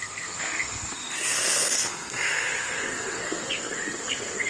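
Steady high-pitched insect drone with a bird calling in short repeated chirps. About one and a half seconds in there is a brief rushing hiss.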